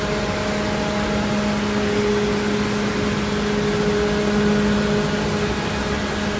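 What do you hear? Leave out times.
Stepper motors of a homemade plasma CNC table driving the gantry along its rails.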